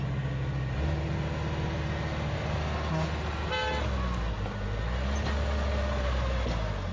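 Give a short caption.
Heavy diesel engines of a bulldozer and dump truck running at work, the engine note rising and falling several times.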